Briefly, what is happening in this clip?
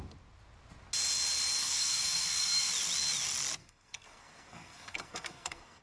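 Metal clunks as the brake master cylinder is set onto a new hydroboost unit.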